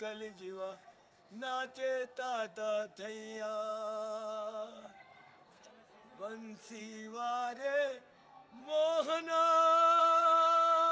Jodhpur, Rajasthan, Inde - Jodhpur - Ambiance temple
Jodhpur - Rajasthan
Un chauffeur de rickshaw s'amuse de mon matériel de "preneur de son" et tient à m'interpréter un chant à la gloire des divinités hindous.
Foxtex FR2 + Audio-Technica AT825